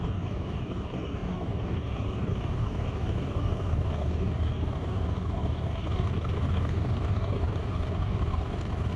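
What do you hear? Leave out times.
Class 50 diesel locomotive's English Electric 16-cylinder engine working hard as the train pulls away.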